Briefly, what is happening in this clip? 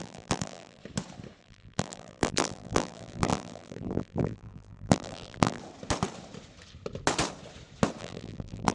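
Many rifles firing at once.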